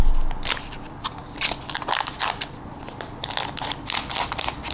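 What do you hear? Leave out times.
Foil booster pack crinkling and being snipped open with scissors, with trading cards sliding and shuffling in the hands.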